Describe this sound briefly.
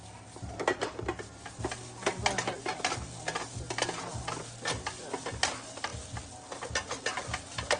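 A plastic-gloved hand kneading seasoned raw chicken and beef.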